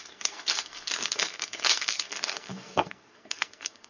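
Crinkling of a clear plastic bag of pin badges as it is handled, a dense run of crackles that thins out to a few scattered clicks near the end.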